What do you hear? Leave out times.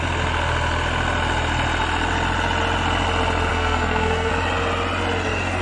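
Fiat 480 tractor's three-cylinder diesel engine running steadily under load while pulling a cultivator through the soil.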